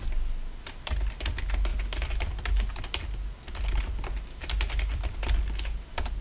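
Typing on a computer keyboard: an irregular run of key clicks with short pauses, over a steady low hum.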